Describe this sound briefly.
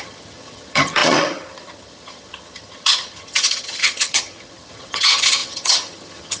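King crab leg shell being cut with kitchen scissors and cracked apart by hand: irregular sharp cracks and snaps.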